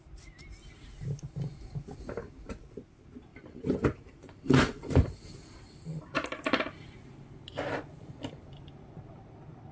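Short plastic clicks and knocks as a RAM stick is handled and pushed into a motherboard memory slot, with one sharp, loud click about four seconds in. A few more clicks follow a couple of seconds later.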